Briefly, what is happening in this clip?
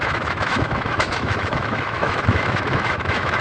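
Steady running noise of a moving passenger train heard at the carriage window: wind rushing past and wheel-on-rail noise, with many short sharp clicks scattered through it.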